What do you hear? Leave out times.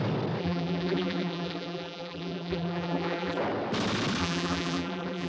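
Staged battle gunfire: machine-gun and rifle fire going on almost without a break, with louder bursts several times.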